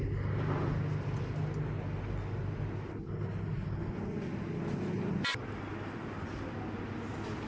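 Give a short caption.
Steady street traffic noise, engines running and passing.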